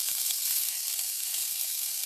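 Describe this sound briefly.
Cocktail sausage pieces sizzling steadily in a nonstick frying pan, with scattered clicks and scrapes from a spatula stirring them.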